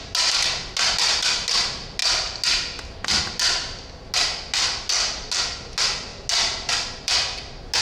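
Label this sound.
lightsaber blades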